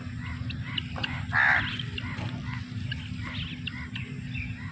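Birds chirping in the background, with short scattered calls and one louder, harsher call about one and a half seconds in.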